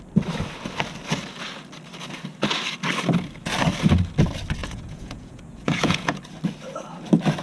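Cardboard rustling and scraping, with irregular sharp knocks, as a person shifts on cardboard and reaches under a car.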